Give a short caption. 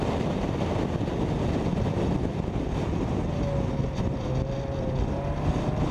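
Mazda MX-5 at speed on a track: heavy wind rush on the microphone over road and engine noise.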